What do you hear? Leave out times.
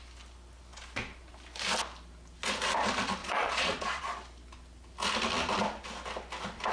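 Chef's knife chopping raw cabbage on a bamboo cutting board: crisp cuts through the leaves and knocks of the blade on the wood. They come in bursts of rapid strokes with short pauses between.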